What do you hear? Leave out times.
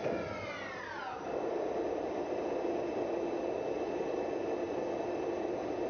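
Mori Seiki MV-1003B vertical machining center's spindle running with a steady high whine.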